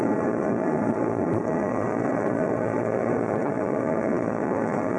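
Steady cabin noise of a Canadair CRJ-200 regional jet on the ground, heard from a window seat: the even rush and hum of its two rear-mounted General Electric CF34 turbofans, with several steady whining tones.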